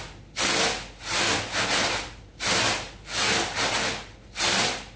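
Raw rice grains rushing back and forth across a woven bamboo winnowing tray (tampah) as it is shaken to winnow out unhulled grains and husk: a rhythmic swishing, about three surges every two seconds.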